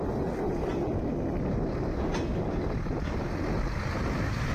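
Wind buffeting the microphone: a steady, rough low rumble.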